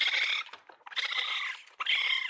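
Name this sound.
raccoon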